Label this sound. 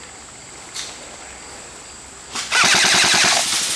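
airsoft gun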